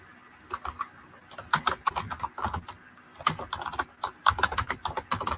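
Typing on a computer keyboard: quick runs of keystrokes with short pauses between them, starting about half a second in.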